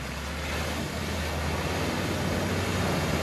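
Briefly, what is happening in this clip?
Ford Ranger ute's engine running as it drives toward the listener on a muddy track, getting steadily louder.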